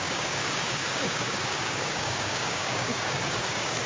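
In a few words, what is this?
stream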